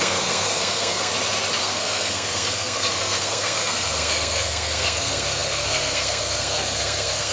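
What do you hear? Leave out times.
Belt-driven plastic shredder with an electric motor running steadily, with scattered light clicks as plastic sheet is fed into it.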